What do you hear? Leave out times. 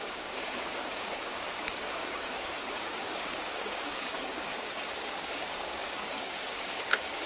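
Shallow river running over a stony bed: a steady rush of water.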